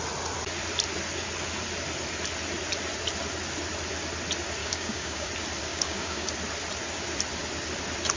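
Close-up chewing and lip smacking while eating cooked shrimp: about a dozen short sharp mouth clicks at irregular intervals over a steady hiss.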